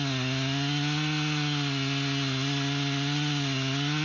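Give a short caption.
Gas chainsaw running at high revs while cutting through a felled tree trunk. Its pitch wavers and sags as the chain bites into the wood.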